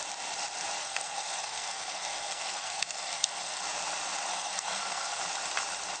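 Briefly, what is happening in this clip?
Beef strips sizzling as they fry in olive oil in a stainless steel pan.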